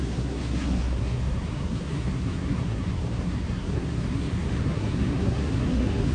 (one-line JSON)
{"title": "八仙洞遊客中心, Changbin Township - sound of the waves", "date": "2014-10-09 10:05:00", "description": "sound of the waves, Wind and waves are great\nZoom H2n MS+XY", "latitude": "23.39", "longitude": "121.48", "altitude": "6", "timezone": "Asia/Taipei"}